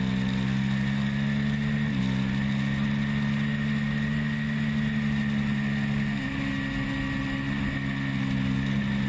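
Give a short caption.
Twin-cylinder race motorcycle engine, heard onboard, pulling hard at high revs over a rush of wind.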